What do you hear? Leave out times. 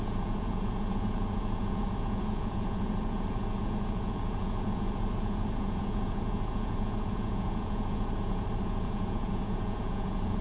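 Cessna 172's piston engine and propeller running steadily in flight, heard as an unbroken drone inside the cockpit.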